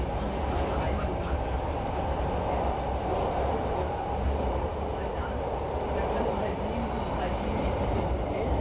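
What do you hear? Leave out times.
Hamburg S-Bahn class 472 electric train heard from inside the carriage while running: a steady low rumble of the wheels on the track, with a faint whine that drifts slightly in pitch.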